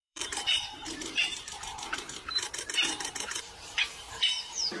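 A brief low rumbling noise at the very start, then a series of short, sharp, high-pitched animal cries, about five, at irregular intervals.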